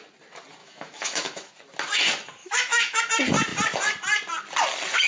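A baby laughing: a belly laugh in quick repeated bursts, loudest near the end.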